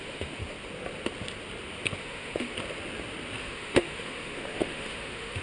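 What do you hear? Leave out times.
Footfalls of a hiker climbing a rocky trail.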